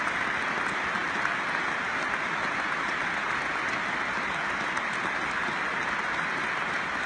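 A large stadium crowd applauding, a loud, steady wash of clapping.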